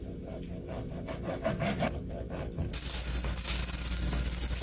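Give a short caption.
Home kitchen cooking sounds.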